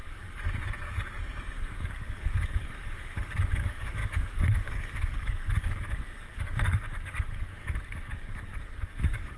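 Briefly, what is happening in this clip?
Mountain bike ridden fast down a rocky forest singletrack, heard from a GoPro on the bike or rider: steady wind rush on the microphone and tyre rumble. Sharp knocks and rattles as the bike hits bumps and rocks.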